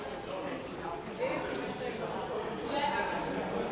Passage des Arbalétriers, Saint-Denis, France - Centre Commercial Basilique
This recording is one of a series of recording mapping the changing soundscape of Saint-Denis (Recorded with the internal microphones of a Tascam DR-40).
27 May 2019